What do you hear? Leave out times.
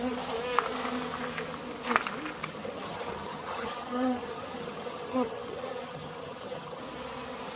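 Honey bees from a colony nesting in a wooden wine barrel buzzing in a steady hum, with single bees flying close past, their buzz swelling and fading.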